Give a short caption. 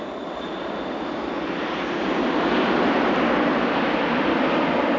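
Boeing 737-800's CFM56 jet engines as the airliner flies low past on landing and touches down, a steady jet roar with a high whine that falls in pitch as it passes.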